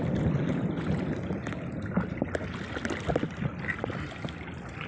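Water sloshing and splashing around a small boat's hull on choppy sea, with scattered sharp knocks and clicks from the boat.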